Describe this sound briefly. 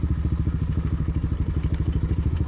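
Enduro motorcycle engine running steadily at low revs, a loud, rapid, even pulse with a few faint ticks over it.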